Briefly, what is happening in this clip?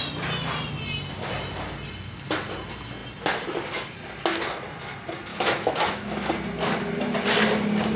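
Sheet steel being cut with large hand shears: a string of irregular sharp snips and clicks.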